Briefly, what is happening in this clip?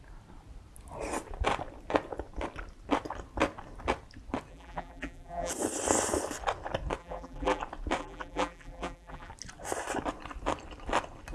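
Close-miked eating of jajangmyeon (black-bean-sauce noodles): about five long, loud slurps of noodles, with wet chewing between them.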